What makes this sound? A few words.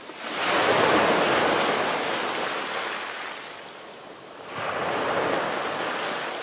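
ocean waves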